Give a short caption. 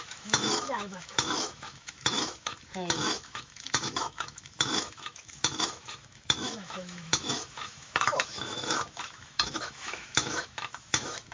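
A metal utensil stirring in a cooking pot, clinking and scraping against it many times at an uneven pace, with food sizzling as it fries.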